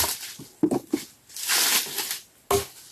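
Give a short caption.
A blade chopping cassava stems into short planting cuttings on a wooden board.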